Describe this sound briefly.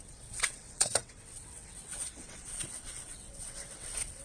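Gritty perlite-rich potting mix being scooped with a small trowel and poured into a plastic flowerpot: about a dozen sharp, irregular scrapes and rattling pours.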